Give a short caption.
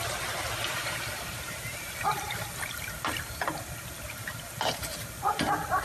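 Fry basket of french fries being lifted out of hot frying oil: the oil sizzling and dripping back into the pot, the metal basket knocking against the pot a few times.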